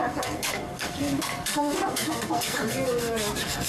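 Metal spatulas scraping and rasping across a flat iron teppanyaki griddle in quick repeated strokes, about three or four a second, as egg is pushed and gathered into an omelette.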